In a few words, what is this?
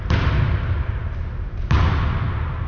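basketball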